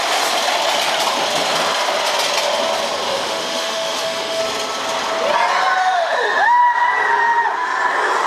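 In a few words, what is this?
roller coaster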